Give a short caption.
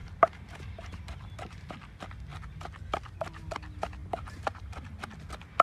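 Pestle pounding in a mortar.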